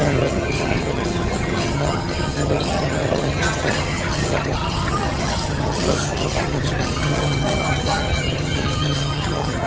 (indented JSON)
{
  "title": "Castello, Venezia, Italie - Tourists in Venice",
  "date": "2015-10-22 15:38:00",
  "description": "From a terrace restaurant in Venice, Zoom H6",
  "latitude": "45.43",
  "longitude": "12.35",
  "altitude": "1",
  "timezone": "Europe/Rome"
}